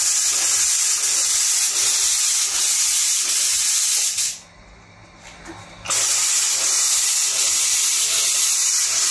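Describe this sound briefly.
Sanitizing mist fogger spraying disinfectant mist with a loud steady hiss.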